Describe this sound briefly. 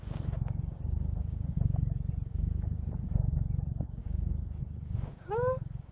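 Domestic cat purring, picked up with the camera pressed into its fur.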